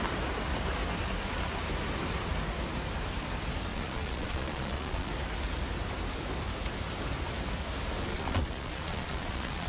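Steady rain falling, with a single sharp knock about eight and a half seconds in.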